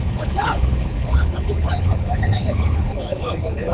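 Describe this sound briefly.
Steady low rumble of road vehicles idling and passing.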